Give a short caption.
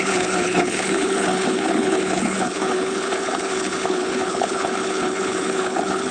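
Vitamix blender spinning up and running steadily at high speed, grinding toasted whole spices and dried red chilies into a dry powder.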